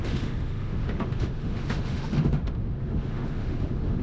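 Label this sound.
fishing boat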